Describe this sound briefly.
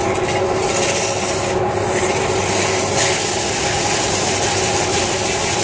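Hand-held sandpaper rubbing against a large wooden stool blank spinning on a wood lathe: a steady rasping hiss that drops out briefly now and then as the paper lifts off. Under it runs the lathe's steady hum.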